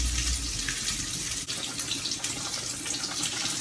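Skin-on salmon fillets frying in hot grease in a pan, with a steady sizzle.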